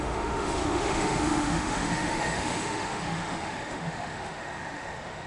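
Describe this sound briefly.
Orion V CNG transit buses driving past, their engines running with a whine that rises and falls. Each pass swells and fades.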